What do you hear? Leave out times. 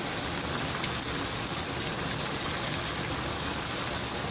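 Flour-coated chicken pieces deep-frying in a wok of hot oil, a steady sizzle with crackle.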